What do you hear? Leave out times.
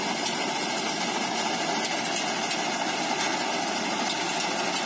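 Combine harvester cutting ripe rice.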